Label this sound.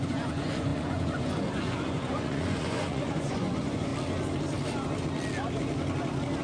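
race car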